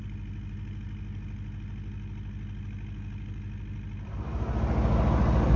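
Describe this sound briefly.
Diesel engine of an MTZ-80 tractor running steadily at idle.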